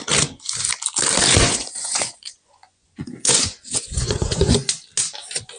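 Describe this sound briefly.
Packing tape being ripped off a cardboard box in several long tears.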